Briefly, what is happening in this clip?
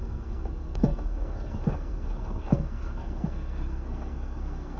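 Inside the cab of a Volkswagen T4 van driving slowly: a steady low engine and road rumble, with several short knocks and thumps along the way.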